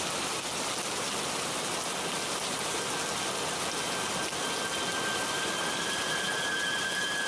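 Steady hiss of rain falling on the flooded river and wet ground. A thin, high whistling tone comes in about halfway through and grows louder toward the end.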